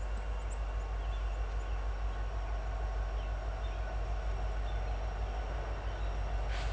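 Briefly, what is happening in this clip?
Steady low diesel rumble from an approaching slow coal train's lead locomotives, a pair of EMD SD70ACe units with two-stroke engines, still out of sight.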